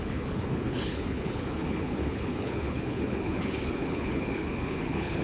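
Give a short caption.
Moscow-2020 (81-775/776/777) metro train standing at a station platform with its doors open: a steady low rumble and hum.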